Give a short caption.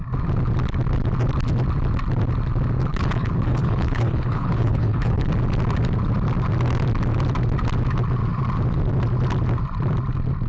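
Mountain bike ridden over gravel, heard through a camera mounted on the bike: wind rushing over the microphone, with tyre and frame rattle.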